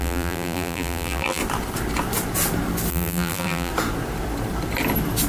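Hands fitting plastic tubing onto a small water pump and cooling block: faint scattered clicks and rubbing, with a sharper click about a second in and another near the end.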